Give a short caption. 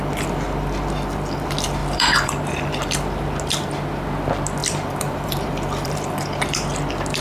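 Close-miked eating sounds: a metal fork clicking and scraping on a plate as noodles are gathered, with chewing between. A steady low hum sits underneath.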